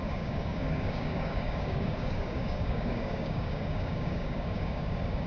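Running noise of an electric commuter train heard from inside the passenger car: a steady low rumble.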